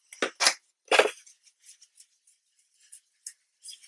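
Three short knocks and scrapes in the first second or so, as a hexagonal box lid and craft tools are handled and moved on a cutting mat, then a few faint ticks.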